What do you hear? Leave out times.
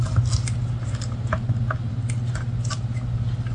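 A stir stick scraping and tapping against the inside of a plastic bottle as epoxy resin is mixed with white ink: irregular small clicks and scrapes, over a steady low hum.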